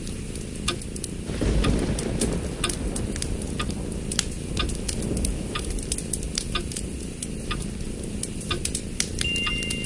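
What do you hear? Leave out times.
A sheet of origami paper rustling and crackling as fingers handle and crease it, a stream of irregular small crackles over a steady low background noise.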